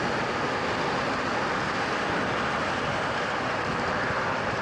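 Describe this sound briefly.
Steady rush of wind and road noise while riding a RadRover electric fat-tire bike along a road.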